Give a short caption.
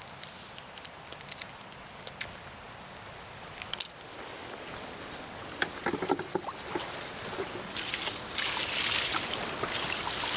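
Knife scraping scales off a small fish in short scratchy strokes.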